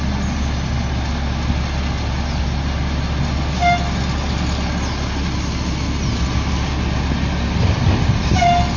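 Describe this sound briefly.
Diesel engine of a Peterbilt 320 garbage truck running at idle.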